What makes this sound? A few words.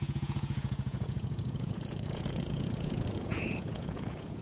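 motorcycle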